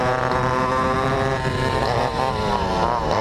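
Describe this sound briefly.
Vintage go-kart's McCulloch MC-91 two-stroke engine at racing revs, heard onboard.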